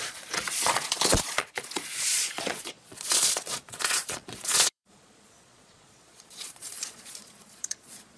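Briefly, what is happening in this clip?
Slime being stretched, squeezed and pressed by hand: irregular runs of crackling and squishing as it pulls apart and folds.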